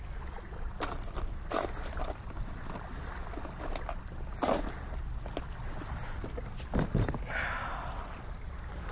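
Scattered plastic clicks and knocks from hands rummaging through lure boxes in a tackle bag, the loudest a double knock about six and a half seconds in, over a steady low rumble.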